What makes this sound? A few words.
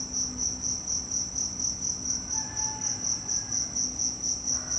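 insect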